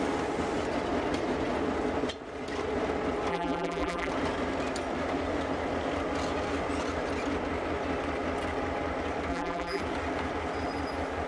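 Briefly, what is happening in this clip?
A pair of Irish Rail 121 Class diesel-electric locomotives, each with an EMD two-stroke diesel engine, running steadily as they haul a sugar beet train slowly past, with wheel and wagon noise.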